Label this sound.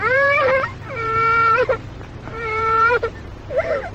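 baby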